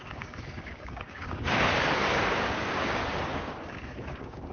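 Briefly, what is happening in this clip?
Wind buffeting the microphone and knobby tyres rolling over a dirt trail as a Kona Process full-suspension mountain bike is ridden fast downhill.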